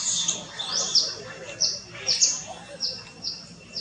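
A bird chirping: a quick series of short, high, swooping notes, about three a second.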